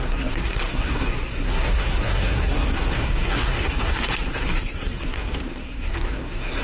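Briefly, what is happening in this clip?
Mountain bike ride on a dirt downhill trail: tyre noise and wind on the microphone, with frequent knocks and rattles over bumps.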